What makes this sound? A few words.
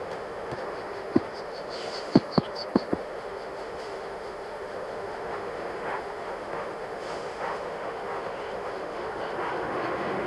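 bird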